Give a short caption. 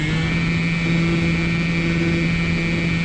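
Electric motor and propeller of a GWS Slow Stick model plane humming, heard from on board.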